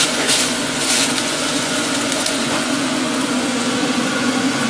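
Ground beef sizzling in an enamelled cast-iron pot, stirred with a silicone spatula that clicks lightly against the pot a few times. A steady mechanical hum runs underneath.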